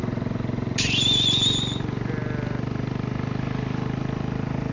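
Mutt motorcycle's engine running steadily at a cruising pace, picked up by a handlebar-mounted camera. About a second in, a brief high warbling whistle rises in and cuts off a second later.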